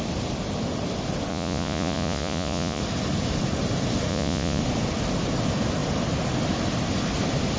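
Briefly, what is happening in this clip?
Ocean surf.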